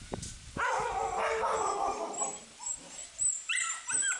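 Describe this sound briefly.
A pack of dogs barking and yipping together in overlapping bursts of quick barks, with high yips among them and short lulls between bursts.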